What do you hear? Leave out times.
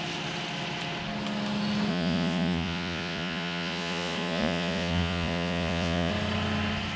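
Excavator's diesel engine running steadily under working load.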